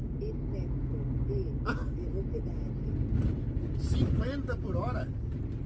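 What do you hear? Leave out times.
Truck cab interior while driving on the highway: steady engine and road rumble.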